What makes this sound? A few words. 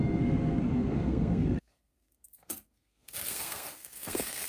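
plastic bag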